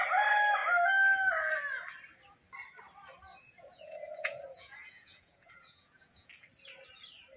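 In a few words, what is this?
rooster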